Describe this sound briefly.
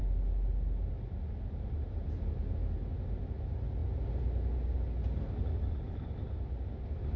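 MAN A95 Euro 5 double-decker bus under way, heard from inside: steady engine and road rumble.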